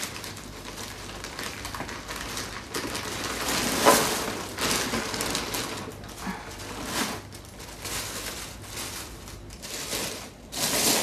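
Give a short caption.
Clear plastic packaging bag crinkling and rustling in irregular bursts as it is handled and opened by hand.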